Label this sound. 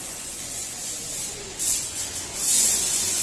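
sewing machine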